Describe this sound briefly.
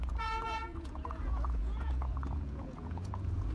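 Car driving on a rough road, with a steady low rumble and scattered knocks and rattles.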